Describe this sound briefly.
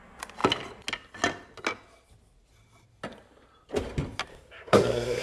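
A few wooden knocks as a slat is handled.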